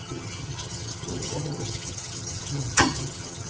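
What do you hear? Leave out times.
Kitchen tap running into a stainless steel sink as dishes are rinsed under the stream.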